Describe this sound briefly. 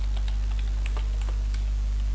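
Computer keyboard typing.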